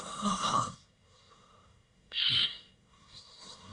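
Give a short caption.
Loud snoring.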